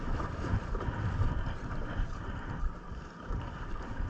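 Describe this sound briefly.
Steady rush of river water, with wind buffeting the microphone in irregular low gusts.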